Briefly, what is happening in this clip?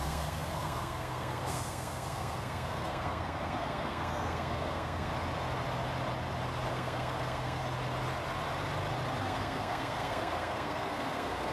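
JR Shikoku 2000 series diesel multiple unit pulling out of the station: its diesel engines run hard under load, the engine note changing in steps as it gathers speed, with wheels on rail as the cars pass.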